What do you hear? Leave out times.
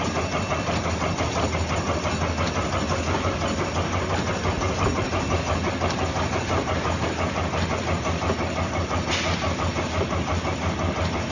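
Automatic wet wipe making and packing machine running steadily: a dense, rapid mechanical clatter over a low hum.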